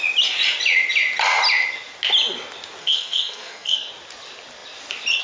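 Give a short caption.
Baby chicken peeping.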